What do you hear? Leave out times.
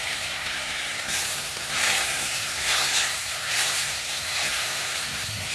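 Ginger-garlic paste sizzling as it hits hot mustard oil and frying onions in an aluminium wok.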